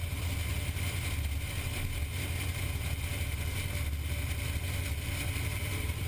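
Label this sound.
car engine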